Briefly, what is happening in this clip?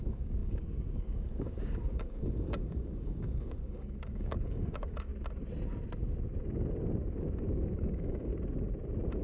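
Steady wind rumble buffeting the body-worn camera's microphone, with scattered small clicks and rustles from gloved hands handling a rope cargo net.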